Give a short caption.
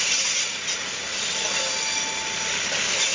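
Freight train of loaded hopper wagons rolling past close by: a steady wheel-on-rail rumble and clatter.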